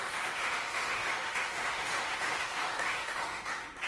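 Audience applauding with many hands clapping, breaking off quickly near the end.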